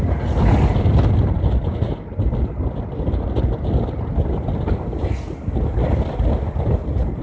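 Low rumble of a bus travelling at speed on a highway, with wind buffeting the phone's microphone at the window and the road noise of passing traffic.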